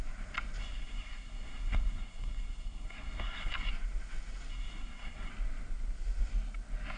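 Snowboard sliding and carving down steep snow: the board's edge scraping and hissing on the snow under a low rumble of wind buffeting the camera microphone, with a few short sharp ticks.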